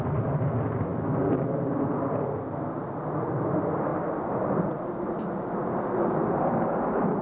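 Saab JA 37 Viggen's afterburning Volvo RM8B turbofan as the jet flies overhead: a loud, steady jet rumble that eases slightly about two and a half seconds in.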